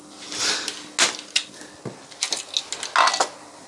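Irregular sharp clicks and light clattering knocks from hardware being handled, about a dozen over a few seconds, the loudest a little over half a second in.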